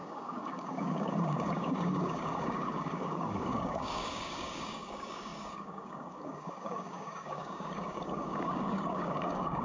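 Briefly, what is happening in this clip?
Scuba regulator breathing underwater.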